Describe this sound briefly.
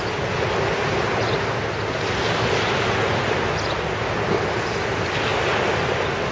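Small waves breaking and washing up a pebble beach.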